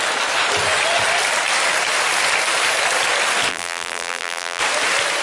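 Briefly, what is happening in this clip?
Large seated audience applauding steadily, with scattered laughter mixed in.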